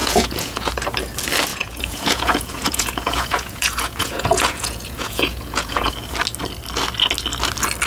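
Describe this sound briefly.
Close-miked chewing and biting: wet, irregular mouth sounds and clicks of a person eating a frankfurter sausage.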